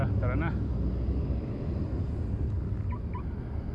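Steady low wind rumble on the microphone of a handlebar-mounted camera, with tyre noise from a mountain bike rolling along a paved path.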